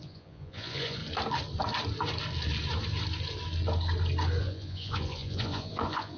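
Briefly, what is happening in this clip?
Spaghetti tossed in a pan, with scattered clinks and scrapes of the serving utensil against the pan.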